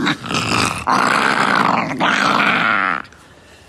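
Husky growling and grumbling in play: a few short grunts, then two long raspy growls of about a second each.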